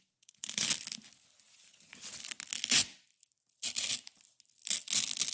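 Black adhesive-backed hook-and-loop (Velcro) tape being ripped apart by hand in about five separate tears, each a crackling crunch, the longest about one and a half seconds in and loudest at its end.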